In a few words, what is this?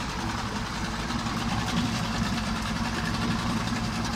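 outboard motor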